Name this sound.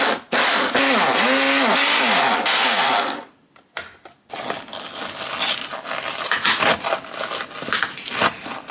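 blender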